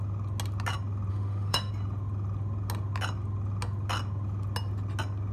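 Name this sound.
spoon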